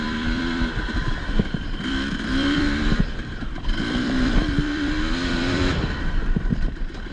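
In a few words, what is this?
dirt bike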